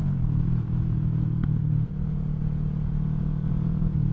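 Kawasaki Vulcan 650 S parallel-twin engine with an aftermarket exhaust, heard while riding. The engine note drops in pitch over the first second as the throttle is rolled off, then holds a steady, lower cruising note.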